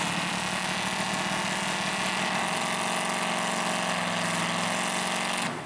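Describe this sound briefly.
Pickup truck engines revving hard under load as one truck strains to tow another out of a mud pit.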